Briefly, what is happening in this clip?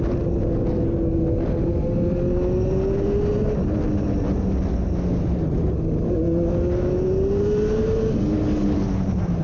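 Yamaha FZ6's 600cc inline-four engine on the move.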